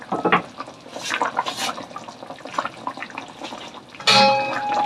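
Rendang broth simmering in a steel wok with faint, scattered bubbling pops. About four seconds in comes a loud metallic clang that keeps ringing: the steel lid striking the wok as it is put on to cover the pot.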